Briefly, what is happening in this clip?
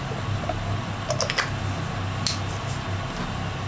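A steady low hum of kitchen room noise.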